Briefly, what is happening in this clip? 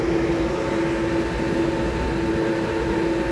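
Cooling fans of an ICE 1 power car running while it stands at the platform: a steady rushing hum with several held tones, growing slowly louder.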